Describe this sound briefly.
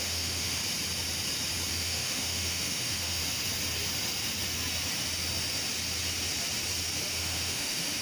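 Steady loud hiss of steam escaping from a standing steam locomotive's boiler.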